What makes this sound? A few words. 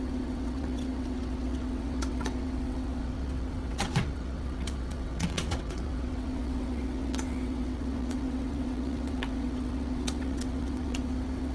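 appliance buttons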